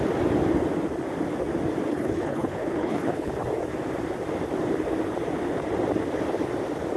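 Steady rush of sea surf breaking on the shore, mixed with wind rumbling on the microphone.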